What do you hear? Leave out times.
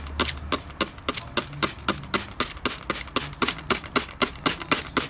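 Hand trigger spray bottle misting plants and glass in a small terrarium.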